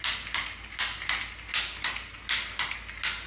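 Small LEGO robot car driving, its drive mechanism clicking steadily and rhythmically, about three sharp clicks a second with a louder one every three-quarters of a second.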